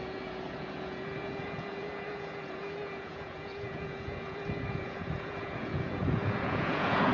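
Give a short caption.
Bhoss Tuono 1000 electric bike's motor whining at a steady pitch while riding, over tyre and road noise.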